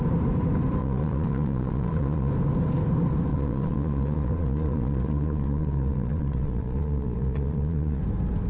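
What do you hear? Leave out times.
Steady cabin noise of an Airbus A319 on the ground just after landing: a rumble from the airframe and wheels.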